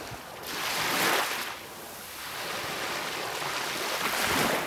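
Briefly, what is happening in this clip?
Small waves washing onto a beach.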